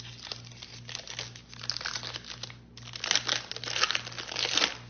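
Foil wrapper of a Panini Prestige 2018 football card pack crinkling and crackling as it is torn open by hand, loudest about three and a half to four and a half seconds in.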